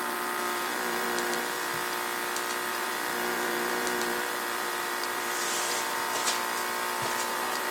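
Steady electrical buzz with many overtones from the speaker of a 1960s Canadian Marconi portable vacuum-tube TV while no program sound is coming through during channel changes; the buzz shifts slightly a few times, with a few faint clicks.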